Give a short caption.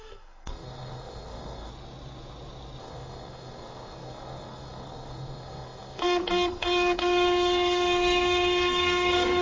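Loud road and traffic noise.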